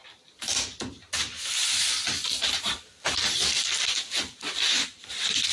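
Plastic sheeting crinkling and duct tape rubbing as hands press and smooth the taped border of a window panel on a bench, starting about half a second in and going on in several rustling bursts.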